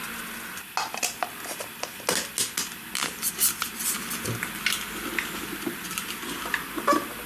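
Hard plastic stacking-cup toy pieces clicking and knocking together as they are fitted onto one another: a quick run of sharp clicks about half a second in, then softer handling clicks.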